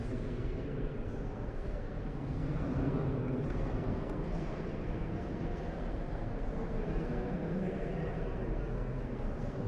Leopold museum, Wien, Austria - walking, spaces